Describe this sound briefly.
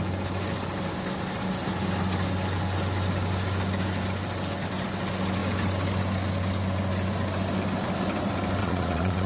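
Kubota DC-60 combine harvester's diesel engine running steadily while the machine cuts and threshes lodged rice, a constant low hum under an even mechanical rush.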